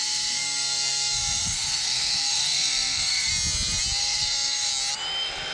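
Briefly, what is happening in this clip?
Ryobi cordless angle grinder with a cut-off wheel cutting through steel rebar: a high motor whine with a loud grinding hiss, the whine dipping under load.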